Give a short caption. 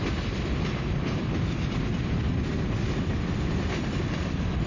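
Freight train of tank cars and boxcars rolling past close by.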